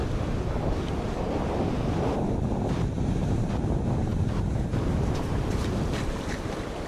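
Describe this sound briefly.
Wind buffeting the microphone in a heavy low rumble over the wash of waves breaking on a beach.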